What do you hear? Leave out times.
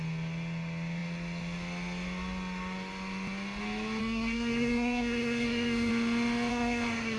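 Ski-Doo snowmobile engine running at steady high revs under load, uphill through snow, with a steady hiss from the track and the wind.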